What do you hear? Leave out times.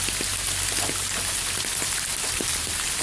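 Steady rain falling, an even hiss with individual drops ticking now and then.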